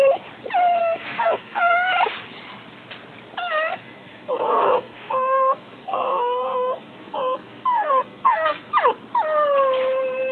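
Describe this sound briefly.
West Highland White Terrier crying: a long run of high whines and whimpers, most sliding down in pitch, one after another with short breaks between.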